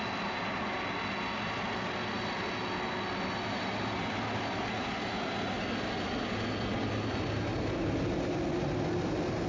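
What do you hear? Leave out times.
Boeing 747-400's four General Electric CF6-80C2 turbofans running at taxi power as the jumbo jet rolls close by: a steady loud jet rumble with a high fan whistle.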